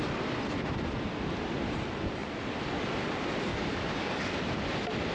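Surf breaking along a sandy beach, a steady rushing noise, with wind buffeting the microphone. A short click sounds once about four and a half seconds in.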